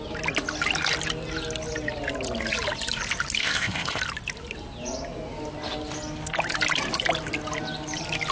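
Water trickling and splashing in a plastic basin as hands scoop and pour it over a baby monkey's head, with many small splashes. A background drone of several tones runs underneath, sliding down in pitch a few seconds in and rising again later.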